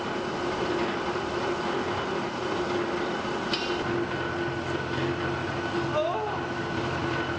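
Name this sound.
rolling machine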